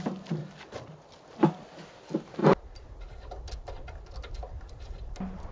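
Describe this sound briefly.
Sharp knocks, clunks and rustling from a small cast-iron wood stove being set down on leaf litter and handled.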